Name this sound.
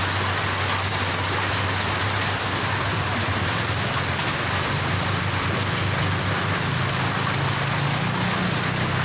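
background noise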